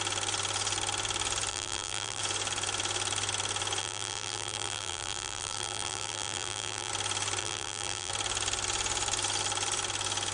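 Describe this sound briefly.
Steady machine hum with hiss and a few fixed whining tones, unchanging through the picture's cuts. It is not the trains on screen, because the film is silent.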